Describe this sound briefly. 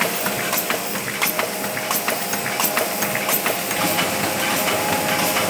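Solna 132 single-colour sheetfed offset press running steadily, a dense, rapid mechanical clatter over a continuous drone.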